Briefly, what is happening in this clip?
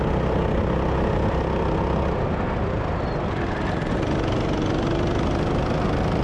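Go-kart engine running under load, its pitch rising and falling again and again as the kart speeds up and slows down, over a steady low rumble.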